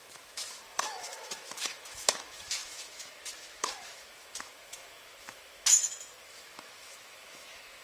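Tennis balls being struck and bouncing on a court: a loose series of sharp pops, some with a short hollow ring, the loudest about five and a half seconds in.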